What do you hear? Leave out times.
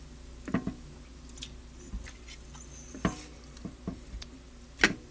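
Eating pork chops: chewing, broken by several sharp clicks and knocks of a knife, fork and dishes on a ceramic plate, over a low steady hum.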